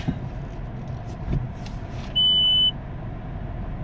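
A single short, steady high-pitched beep about two and a half seconds in, lasting about half a second, as reverse gear is selected and the reverse camera comes on. Under it, the low steady hum of the idling car heard from inside the cabin, with a few faint clicks.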